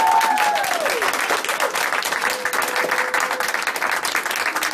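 A small audience applauding, many hands clapping fast and unevenly.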